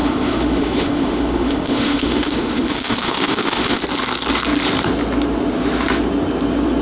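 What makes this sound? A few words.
foil wrapper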